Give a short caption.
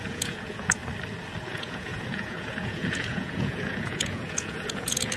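NIU KQi2 electric scooter riding over rough asphalt: a steady motor whine over tyre rumble, with frequent light clicks and rattles from the scooter over bumps and a few louder rattles along the way.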